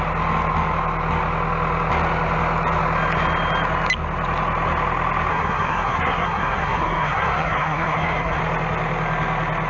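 A motor vehicle's engine running steadily, with a single sharp click about four seconds in.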